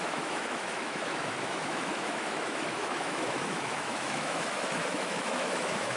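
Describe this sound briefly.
A shallow river running fast over stones in a riffle, making a steady, even babbling rush of water.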